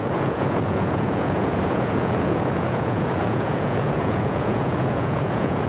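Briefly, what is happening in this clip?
Loud, steady rush of wind over the microphone of a skier going fast downhill in a tuck.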